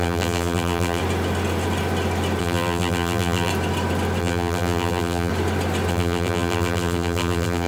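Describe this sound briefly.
International Harvester 1066 tractor's six-cylinder diesel engine running steadily while mowing, with a deep even drone and no change in pitch.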